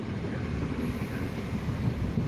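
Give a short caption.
Pair of ALn 668 diesel railcars passing close by, engine and wheel rumble building as they approach and go past.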